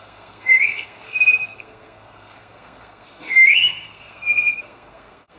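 A person whistling twice, about three seconds apart. Each whistle is a quick upward slide followed by a short steady note.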